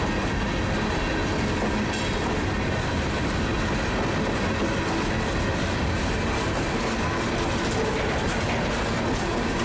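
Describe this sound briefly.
Empty steel coal hopper cars of a freight train rolling past at track side: a steady, unbroken rumble and clatter of wheels on the rails.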